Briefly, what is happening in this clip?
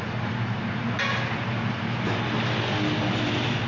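Steady low mechanical hum at an even level.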